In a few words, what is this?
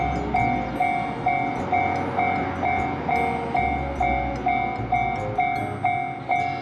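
level crossing bell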